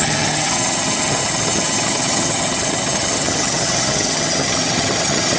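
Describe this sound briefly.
Car engine running with its turbocharger's thin high whine.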